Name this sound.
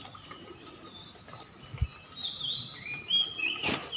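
insects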